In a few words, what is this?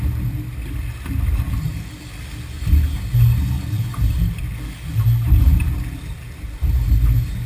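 boat hull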